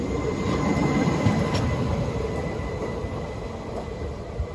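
French TER regional train moving slowly past at close range: a steady rumble of wheels on the rails with a faint high whine, easing off over the last second or two.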